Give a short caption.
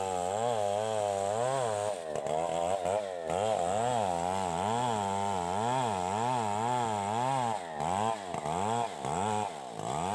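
Large two-stroke STIHL chainsaw ripping lengthwise along a coconut-palm log.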